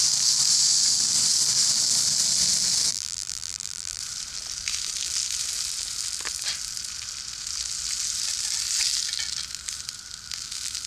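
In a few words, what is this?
frying meat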